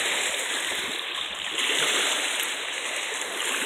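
Small waves lapping and splashing over the shallow, rocky edge of a river, a steady watery rush that swells briefly about halfway through.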